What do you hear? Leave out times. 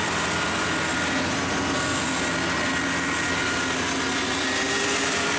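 Large diesel engine running steadily at a constant speed, with a thin steady whine over it and no change in pace.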